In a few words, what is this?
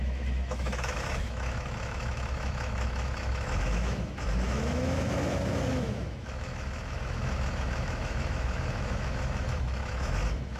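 truck engine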